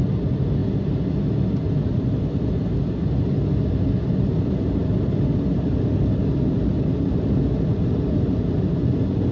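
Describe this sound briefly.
Steady low rumble inside the cabin of an Embraer 175 in its climb after takeoff: the drone of its two GE CF34-8E turbofan engines and the rush of air, unchanging throughout.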